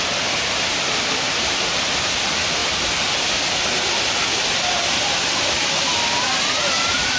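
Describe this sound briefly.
Water from a spring pouring down a cascade of stone steps and running along a stone channel: a steady, even rush that gets slightly louder over the span.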